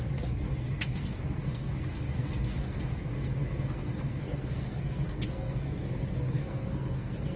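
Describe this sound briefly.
Steady low rumble of a moving vehicle heard from inside, with faint steady tones above it and occasional light clicks.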